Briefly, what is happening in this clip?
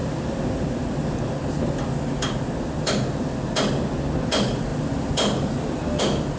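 Steady low rumble of a vessel's engine.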